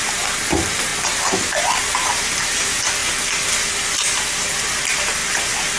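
Slices of pork belly sizzling in a frying pan: a steady hiss with scattered sharp pops of spitting fat. A couple of chewing sounds about a half and one and a half seconds in.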